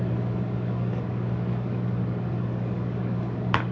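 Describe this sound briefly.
Steady low hum under a few light scraper clicks.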